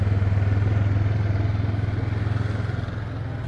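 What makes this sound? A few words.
V8 engine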